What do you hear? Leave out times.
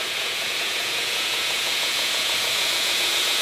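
2x72 belt grinder with an abrasive belt, driven by a 2 HP motor on a variable-frequency drive, running with no load.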